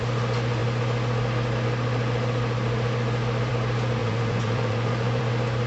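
A steady low-pitched mechanical hum with a faint hiss behind it, coming in abruptly at the start and holding unchanged.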